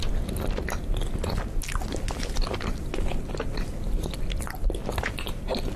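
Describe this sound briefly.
Close-miked bite and chewing of a thick Tony's Chocolonely chocolate bar.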